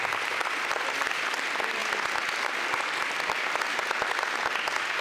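Wedding guests applauding: many hands clapping in a dense, steady patter.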